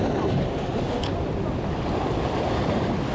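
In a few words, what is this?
ocean surf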